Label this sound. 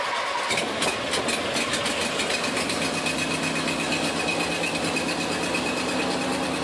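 small engine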